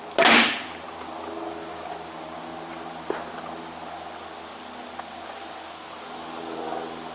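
A bat hitting a ball off a batting tee: one sharp crack about half a second in, then a faint click about three seconds in.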